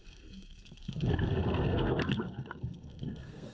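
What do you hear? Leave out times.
Scuba diver breathing through a regulator underwater.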